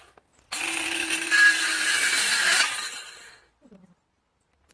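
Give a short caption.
Ryobi cordless circular saw cutting through a wooden post.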